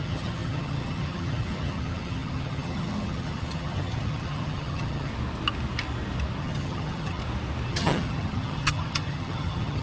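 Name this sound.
hand tool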